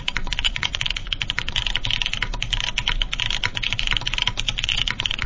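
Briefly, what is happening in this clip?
Continuous fast typing on a KFE CE mechanical keyboard with lubed JWK Snow White linear switches, a polycarbonate plate and PBT keycaps.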